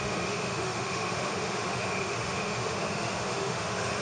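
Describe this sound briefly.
Diesel railcar's engine and drivetrain running as the train gathers speed, heard from inside the car.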